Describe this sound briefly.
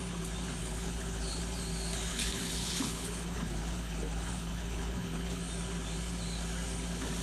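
Doosan DX140W wheeled excavator's diesel engine running steadily under working load as the machine digs, with a few sharp knocks along the way.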